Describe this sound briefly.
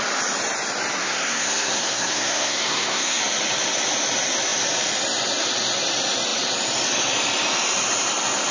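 Oxyacetylene torch flame hissing steadily as it heats a 3/8-inch copper coupling to melt the preformed brazing ring inside the joint.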